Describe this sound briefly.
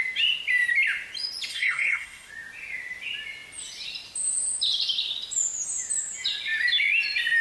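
Small birds chirping in busy runs of short, high calls.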